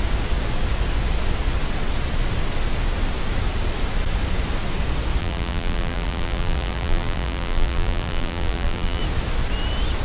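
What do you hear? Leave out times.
Loud, steady hiss of static on a nest camera's audio feed.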